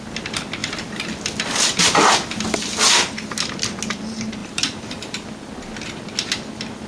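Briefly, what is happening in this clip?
Plastic parts of a Transformers Combiner Wars Defensor action figure clicking and rattling as it is handled and posed, in irregular bursts of sharp clicks.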